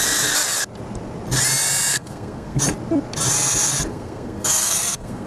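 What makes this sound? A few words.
cordless drill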